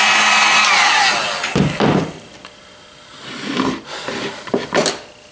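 Electric heat gun blowing, switched off about half a second in so that its fan whine falls away. Then a pair of clunks as it is set down on the wooden bench, and a few lighter knocks as the HDPE helmet shell is handled.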